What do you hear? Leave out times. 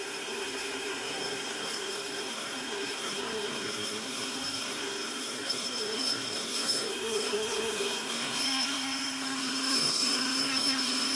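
Makita trim router on a Shapeoko 3 XXL CNC machine running steadily as its bit engraves an MDF plaque, a constant hum with a high whine.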